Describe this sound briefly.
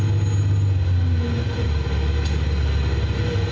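Nova Bus LFS city bus heard from inside the passenger cabin: a loud, steady low engine and drivetrain drone that swells and eases several times as the bus speeds up and slows.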